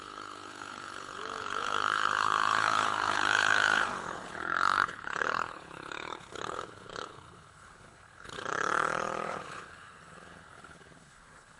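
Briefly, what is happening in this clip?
Sport quad (ATV) engines.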